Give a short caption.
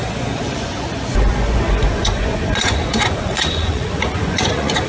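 Combination dial of an old iron safe being turned by hand, giving a string of about eight irregular sharp clicks over a low handling rumble.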